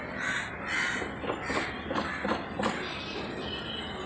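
Crows cawing, several short harsh calls.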